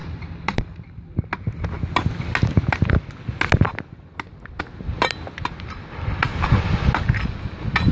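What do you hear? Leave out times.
A meat cleaver chopping into a tree trunk's bark and wood.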